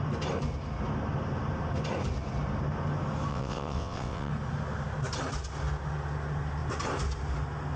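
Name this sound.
pile hammer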